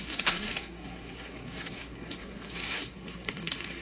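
Aluminium foil crinkling in irregular bursts as it is pulled open from around a bagel.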